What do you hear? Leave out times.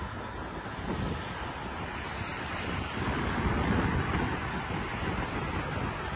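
Wind rushing over the microphone of a moving road bicycle, mixed with road and traffic noise from passing cars.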